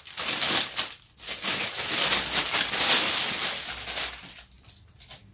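Clear plastic poly bag crinkling and rustling as it is opened and a hoodie is pulled out of it; the rustling dies away about four seconds in.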